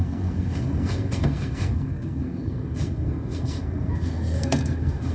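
A few light clicks from locking pliers squeezing and releasing a spring-type hose clamp on a radiator hose, the sharpest about four and a half seconds in, over a steady low hum.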